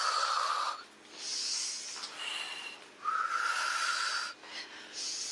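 Slow, deliberate breathing during a mobility exercise: two long exhales, each with a whistle-like hiss, each followed by a softer, airier inhale.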